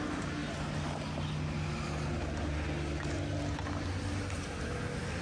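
A motor running steadily with a low hum, swelling a little in the middle, and a few light clicks and clinks of tools over it.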